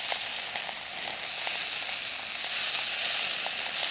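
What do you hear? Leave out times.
Tare-basted chicken yakitori skewers sizzling on a wire grill over charcoal.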